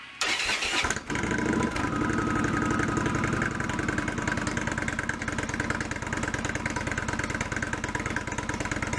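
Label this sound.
motorcycle exhaust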